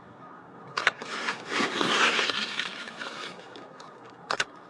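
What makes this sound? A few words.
grass rustling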